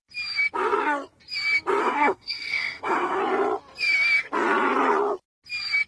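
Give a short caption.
Donkey braying over and over in hee-haw runs: short, high notes alternate with longer, lower ones.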